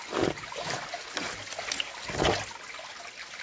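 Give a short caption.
Water trickling.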